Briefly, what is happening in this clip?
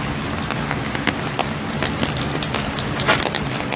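Heavy rain falling steadily.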